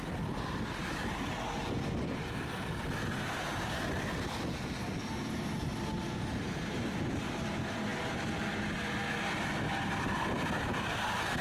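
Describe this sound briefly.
Steady highway traffic noise as cars and semi trucks drive past, with tyre and engine sound and a few engine tones dropping in pitch as vehicles go by.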